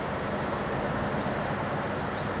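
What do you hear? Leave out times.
Diesel propulsion engine of a 1976 inland container freighter (1320 hp) running steadily as the ship moves slowly past close by, giving an even, low drone.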